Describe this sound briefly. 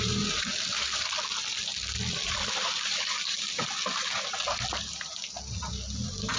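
Maruti Suzuki Baleno creeping along a muddy forest track, its tyres squelching through mud while sticks and brush crack and scrape against the underbody in scattered sharp clicks. The scraping sounded alarming but came from ordinary sticks and did no harm.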